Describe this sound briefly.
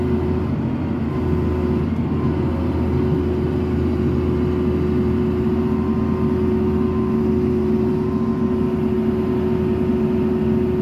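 John Deere 892 ELC excavator's diesel engine working under load while its hydraulic hammer pounds rock in rapid blows, with a steady hydraulic whine.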